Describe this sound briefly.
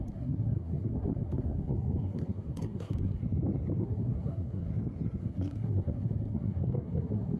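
Wind buffeting the microphone and tyre rumble on asphalt from a Lectric e-bike being ridden steadily, with scattered light clicks and rattles.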